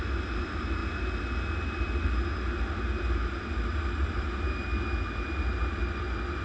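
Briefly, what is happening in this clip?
T-33 jet trainer's turbojet engine running at taxi power, heard from the open cockpit as a steady high whine over a heavy low rumble.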